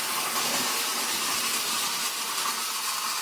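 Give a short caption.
Battery-powered Distler H0 toy trains running on their track.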